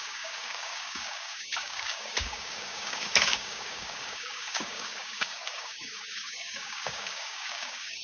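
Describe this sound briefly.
Water trickling steadily.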